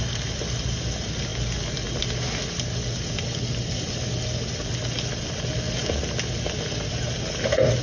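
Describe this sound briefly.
Four eggs sizzling steadily as they fry over easy in a nonstick frying pan. A few knocks and clatters of the pan being handled on the glass-top stove.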